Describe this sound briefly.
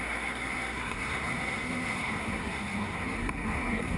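Racing kart engine running hard on a lap, its pitch rising and falling as the driver accelerates out of and lifts into corners, heard from an onboard camera on the kart with a steady rushing noise underneath.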